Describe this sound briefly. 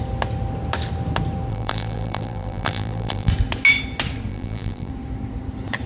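Hammer blows on a grounding rod stuck in concrete.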